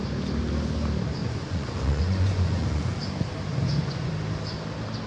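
Motor vehicle engine running, a low hum that shifts in pitch a couple of times, over steady road noise.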